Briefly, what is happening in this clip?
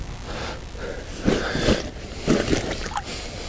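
Scattered soft rustles and knocks, about half a dozen, as a live common carp is handled and turned round on a padded nylon unhooking mat.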